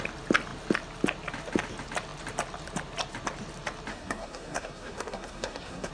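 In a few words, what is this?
dog licking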